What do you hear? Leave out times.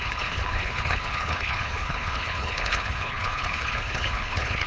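Electric motor and gears of an RC car (Tamiya Wild Willy II) whining as it drives.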